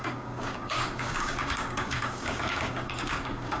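Typing on a computer keyboard: an uneven run of quick keystrokes, the sharpest about a second in, over a faint steady hum.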